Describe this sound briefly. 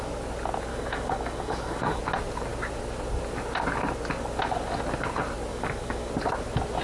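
Scattered light clicks and taps of plastic and wire as a small power meter unit and its cords and plug are handled on a tabletop, over a steady low hum.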